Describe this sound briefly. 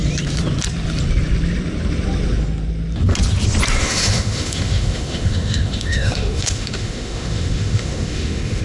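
Handling and casting a baitcasting rod and reel, giving several sharp clicks, over a low steady rumble.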